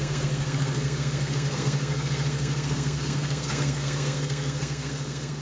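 Combine harvester running in the field, a steady engine drone with a constant low hum, fading out near the end.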